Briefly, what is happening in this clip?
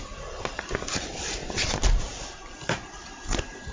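Handling noise as a webcam and small plastic toys are moved about on carpet.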